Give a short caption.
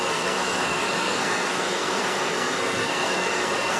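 Handheld hair dryer running steadily with a faint whine, blowing air onto wet paint.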